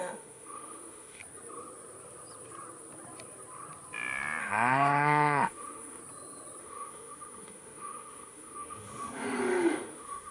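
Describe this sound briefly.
Cows mooing.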